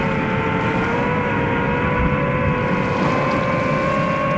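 Quadcopter drone's motors and propellers running steadily, a whine of several tones whose pitch drifts slightly down and then back up, over a hiss of wind and surf.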